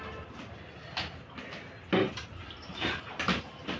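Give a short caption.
Close eating sounds: hands mixing rice and gravy on steel plates, with chewing and mouth noises in irregular short bursts.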